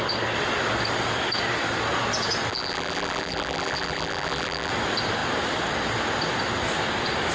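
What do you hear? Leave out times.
Steady hiss of a JR 107 series electric train standing at the platform, its rooftop air-conditioning and onboard equipment running, with a few faint scattered ticks.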